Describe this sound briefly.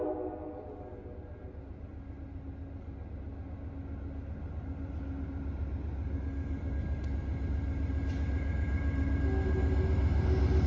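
Amtrak diesel passenger train approaching and passing.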